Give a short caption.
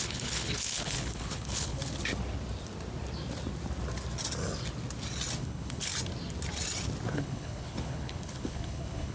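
Dry fallen leaves and plants rustling and crackling in irregular bursts.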